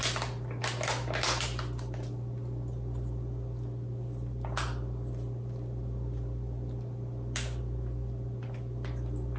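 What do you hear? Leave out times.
Crinkling and rustling of a white paper packet being handled and unfolded.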